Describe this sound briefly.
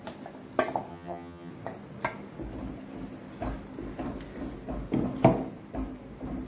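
A spatula scraping and knocking against a clay pot in irregular strokes, stirring ground horsegram paste into a sizzling onion-and-tomato base.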